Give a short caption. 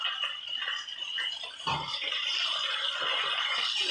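Striploin steaks sizzling in hot oil in a frying pan.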